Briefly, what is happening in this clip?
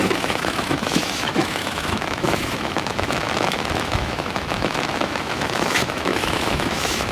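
Steady rain pattering on a fishing umbrella's canopy overhead and on the lake surface, a dense run of small drop ticks.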